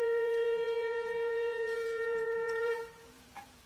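Conch shell (shankha) blown in one steady, loud note lasting about three seconds, starting and stopping sharply.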